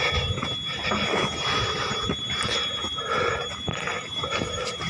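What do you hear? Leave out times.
Insects trilling in a steady high-pitched drone in the vegetation, with scattered footsteps and rustling on a dirt path and three sharp clicks.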